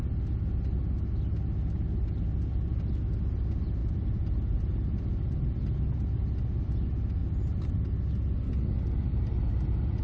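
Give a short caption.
Car engine and tyres rolling at walking pace, heard from inside the cabin: a steady low rumble.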